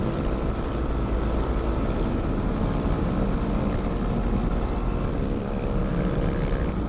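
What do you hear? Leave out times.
Husqvarna 701's single-cylinder engine under way.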